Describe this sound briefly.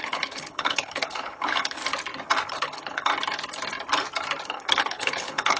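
Wooden marble machine switched on and running: a spiral wooden lift carries marbles up while they roll and clack along wooden tracks and circle in a wooden bowl, a dense, steady clatter of small clicks.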